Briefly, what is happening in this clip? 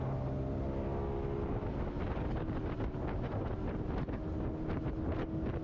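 A boat's outboard motor running under way, with wind and water rush.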